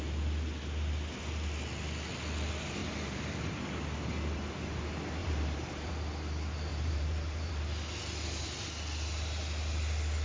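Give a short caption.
Express passenger train at a station platform.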